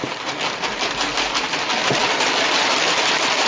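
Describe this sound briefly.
Dry food poured from a cereal box, rattling onto a shoe and a stone countertop as a fast stream of small ticks.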